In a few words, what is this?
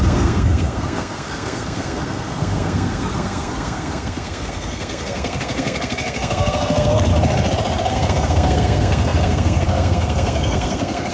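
vehicle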